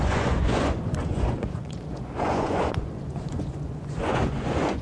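Heavy canvas tarp rustling in several separate swishes as it is pulled and tucked into place, with boots crunching in snow.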